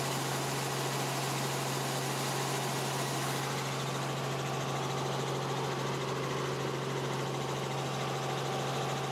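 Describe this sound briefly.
Helicopter in steady flight heard from inside the cabin: a constant engine and rotor drone with a strong low hum.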